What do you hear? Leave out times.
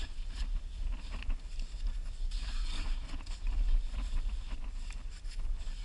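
Short shovel digging into wet, muddy sand: repeated irregular scraping and chopping strokes over a steady low rumble.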